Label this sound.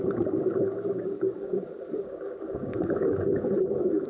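scuba bubbles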